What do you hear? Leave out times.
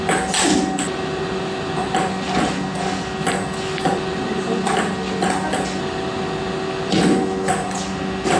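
Table tennis rally: a celluloid ball clicking off paddles and bouncing on the table, irregular sharp clicks with a few louder thumps.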